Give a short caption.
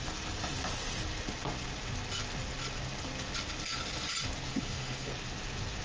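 Sauce frying and sizzling in a wok while a spatula stirs it.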